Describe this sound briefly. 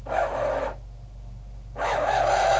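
Excalibur Phantom Force chess computer's under-board magnet carriage motors whirring in four short runs.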